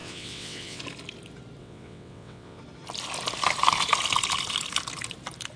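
Beef juice from a crock pot poured into a stainless steel dog bowl: a faint trickle at first, then a louder splashing pour about three seconds in that lasts a couple of seconds before tailing off.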